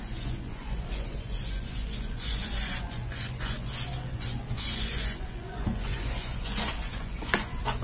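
Pen scratching on paper in short strokes, writing and then ruling the lines of a box. A couple of faint clicks come near the end.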